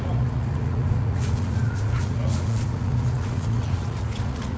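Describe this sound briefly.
A steady low hum of unknown source throughout, with faint, irregular crunching of footsteps on dry fallen leaves.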